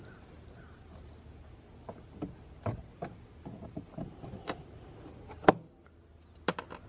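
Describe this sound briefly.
Scattered light clicks and taps of hands working the plastic push-pin fasteners on a Kawasaki KRX 1000's intake cover.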